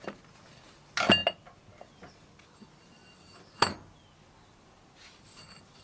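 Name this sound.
prying tool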